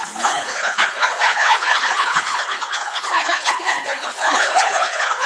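Several women talking over one another, with chuckling and laughter among them.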